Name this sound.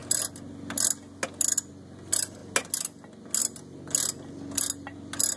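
ratchet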